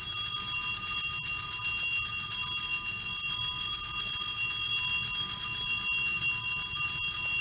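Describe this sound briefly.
Altar bells rung continuously in a bright, high, sustained ringing during the blessing with the monstrance at Benediction.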